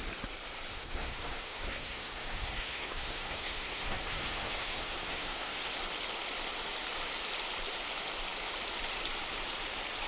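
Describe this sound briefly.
Small woodland creek babbling steadily over rocks.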